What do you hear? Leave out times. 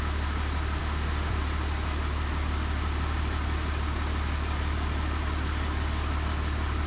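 Tow vehicle's engine idling, a low, even drone that holds steady throughout.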